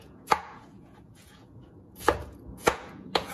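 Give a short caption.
Kitchen knife chopping watermelon on a bamboo cutting board.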